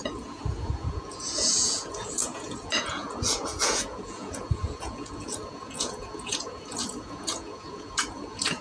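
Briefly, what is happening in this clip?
Close-up eating sounds from rice and chicken eaten by hand: wet chewing and lip smacks with many scattered small clicks, fingers working food on a ceramic plate, and now and then a brief hiss.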